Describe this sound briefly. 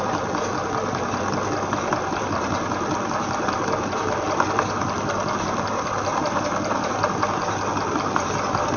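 Model Stirling engine with a vertical crankshaft and horizontal flywheel running steadily: a rapid, even mechanical chatter from its piston, linkage and flywheel, with a few louder clicks.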